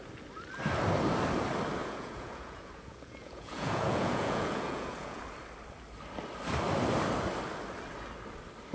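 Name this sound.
sea waves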